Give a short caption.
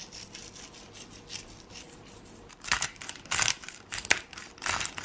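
Hands tossing diced raw zucchini in a glass bowl make a soft, crackly rustle as the pieces click against each other and the bowl.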